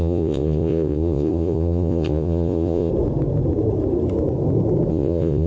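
Steady low rumbling noise with faint, scattered light ticks over it.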